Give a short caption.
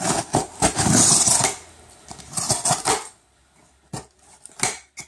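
Yellow utility knife slicing through plastic packing tape on a cardboard box, in irregular scraping strokes.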